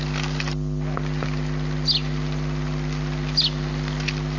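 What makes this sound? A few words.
bird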